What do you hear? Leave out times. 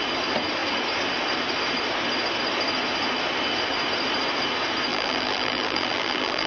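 Metal lathe running under power, single-point cutting a 3/8-24 thread: a steady mechanical running noise from the spindle and gear train.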